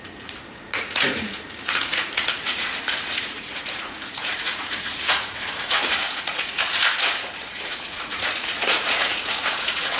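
Thin plastic wrapper crinkling and crackling in irregular rustles as it is picked open and handled around a seed brittle bar.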